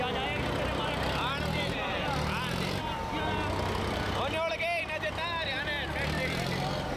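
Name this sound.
tractor engine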